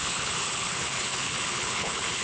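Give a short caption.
Large sawmill band saw running and cutting through a log.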